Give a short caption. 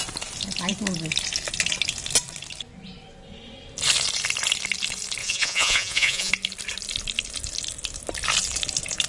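Hot oil sizzling and crackling in a steel karahi, first around frying onion fritters (piyaji), with metal spatula strokes against the pan.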